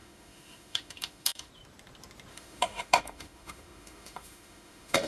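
Metal Stirling engine parts clicking and clinking as they are handled and fitted together by hand: a few scattered light knocks, then a louder clatter with a brief metallic ring near the end.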